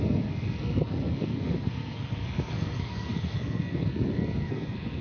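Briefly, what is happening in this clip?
Jet airliner engines running at a distance: a steady low rumble with thin high whining tones on top.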